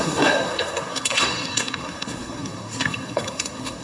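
A few scattered light metallic clinks and taps from crash-bar hardware and tools being handled, the sharpest just under one and a half seconds in.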